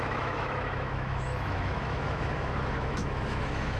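Diesel engine of a heavy truck idling steadily, with a single sharp click about three seconds in.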